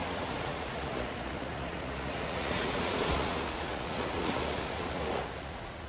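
Small waves breaking and washing up on a sandy beach: a steady hiss of gentle surf that swells twice and eases off near the end.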